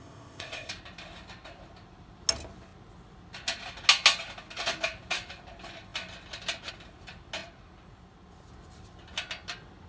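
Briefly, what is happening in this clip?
Thin sheet-metal strips and a steel tin can clinking and clanking as the strips are worked and fitted crosswise into slots in the can's rim, with light hammer taps.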